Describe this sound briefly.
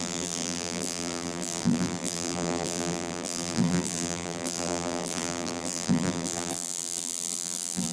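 SAVEMA friction feeder and conveyor belt running with an SVM 32I thermal transfer printer printing on packaging bags.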